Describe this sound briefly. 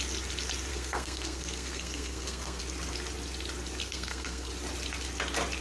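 Raw plantain slices frying in hot oil in a metal kadai: a steady sizzle, broken by a metal spatula scraping and clicking against the pan.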